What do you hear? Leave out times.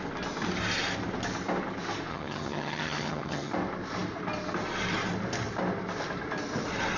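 Paper-core (cardboard tube) cutting machine running.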